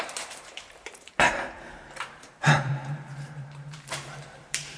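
Footsteps and scuffs on a debris-littered concrete floor, with several sharp clattering knocks, the loudest about one and two and a half seconds in. A low steady hum comes in about two and a half seconds in.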